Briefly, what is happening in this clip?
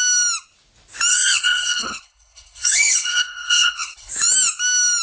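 A squeaky dog toy squeezed over and over.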